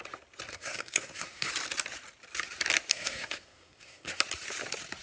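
Paper sandwich wrapper crinkling and rustling as it is handled, in uneven bursts of crackles with a short pause a little past the middle.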